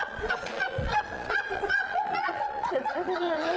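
People laughing loudly and at length, with high, squeaky, honking laughter.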